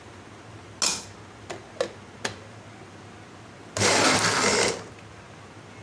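Ice cubes dropped into a plastic blender jar: one loud clunk, then a few lighter clicks. Near the end the electric blender runs in one short burst of about a second, crushing the ice into the mango lassi.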